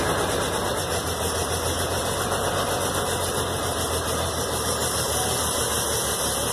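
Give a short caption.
Old wheel loader's diesel engine running cold just after a cold start, without a block heater or ether.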